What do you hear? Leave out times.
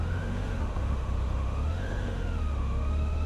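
Triumph Tiger 800's three-cylinder engine running at low speed, its revs swelling up and down in short rises as the bike is ridden slowly and maneuvered.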